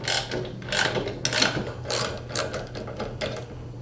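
Socket ratchet wrench clicking faintly in a series of short strokes, about two a second, as it backs out the bolt holding a snowblower's auger drive pulley.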